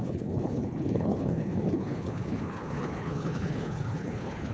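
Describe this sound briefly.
Street traffic: a motor vehicle running past on the road, with wind rumbling on the microphone.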